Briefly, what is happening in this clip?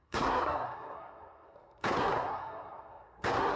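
Three pistol shots.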